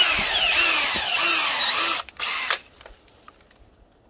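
Cordless drill boring a sap-tapping hole into a mono maple (gorosoe) trunk: a loud motor whine whose pitch dips and recovers over and over as the bit bites, for about two seconds, then a second short burst before it stops.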